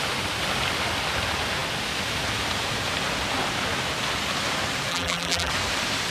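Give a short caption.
White Falls, a waterfall pouring off a rock overhang and splashing steadily onto the rocks and pool below.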